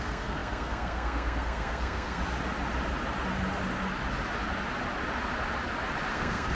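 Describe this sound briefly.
Outdoor city ambience.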